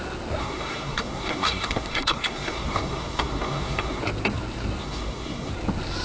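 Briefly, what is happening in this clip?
Low steady hum inside a stationary car, with a scatter of irregular sharp clicks and ticks.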